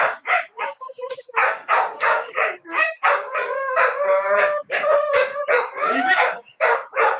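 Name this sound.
dog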